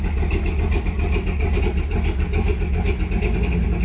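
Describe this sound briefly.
1968 Dodge Charger's V8 running steadily through its freshly repaired exhaust.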